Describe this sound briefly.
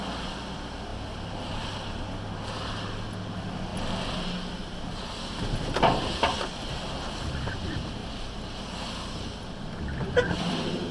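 A car driving on a wet city street heard from inside the cabin: steady engine and tyre noise that swells and fades.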